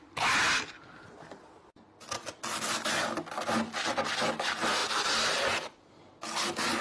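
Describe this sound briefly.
Thick frost being scraped off the inside walls of a chest freezer with a small hand scraper.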